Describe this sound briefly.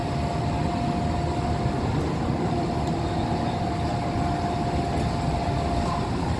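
City street ambience.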